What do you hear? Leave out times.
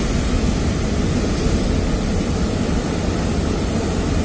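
Heavy ocean surf breaking and washing over a rocky shore: a steady roar of crashing waves and foam that swells and eases as the sets come in.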